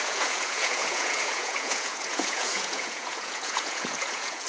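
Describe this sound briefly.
Small sea waves washing and splashing against shoreline rocks: a steady wash of water noise dotted with small splashes.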